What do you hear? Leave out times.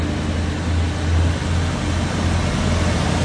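Minuetto diesel multiple unit running slowly during shunting, its diesel engines giving a steady low drone. The drone swells as the unit passes close.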